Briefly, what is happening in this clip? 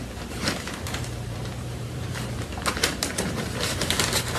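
Paper vacuum dust bag crinkling and rustling as it is pushed and fitted into an upright vacuum's cloth outer bag.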